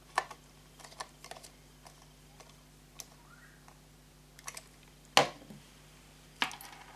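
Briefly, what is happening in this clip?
Clicks, taps and knocks of a plastic solar LED gutter light and its metal gutter bracket being handled and put together, a bolt being turned into the bracket.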